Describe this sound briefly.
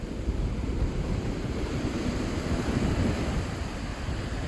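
Surf breaking and washing up a pebble beach.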